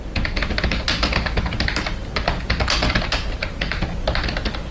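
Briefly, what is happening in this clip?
Typing on a computer keyboard.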